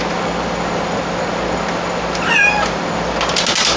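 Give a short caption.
A cat's claws catching and scraping on a window's mesh screen as it climbs, an irregular run of clicks and scratches.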